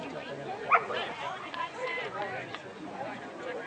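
Overlapping chatter of spectators' voices, with one short, loud, rising call about a second in.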